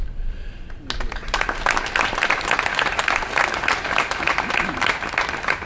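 Seated audience applauding, starting about a second in, with loud, regular claps from someone close by at about three a second.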